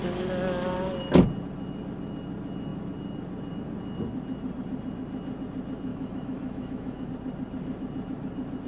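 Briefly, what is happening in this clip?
Steady engine and road noise heard inside a van's cabin while driving.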